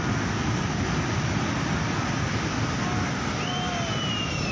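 Steady rushing noise of a muddy flash-flood torrent carrying debris across a mountain road. Near the end a high whistle-like tone rises, then slides down over about a second.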